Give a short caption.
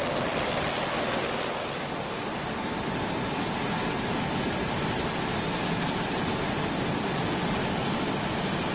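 Helicopter turbine engine and rotor running on the ground before takeoff: a steady, loud rush of noise with a thin high whine over it.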